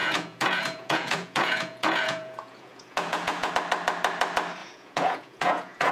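Metal potato masher pounding a soft green avocado mash against a plastic cutting board: a run of hard knocks, about two to three a second, with a quicker flurry of strokes in the middle.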